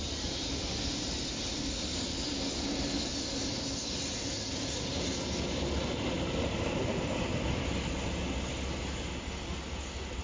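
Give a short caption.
An EF65 electric locomotive running through a station with an unpowered HD300 hybrid shunting locomotive in tow.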